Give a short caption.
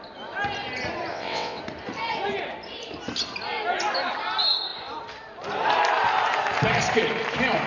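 Live basketball play in a school gym: the ball bouncing on the hardwood floor under overlapping shouts and chatter from players, coaches and spectators.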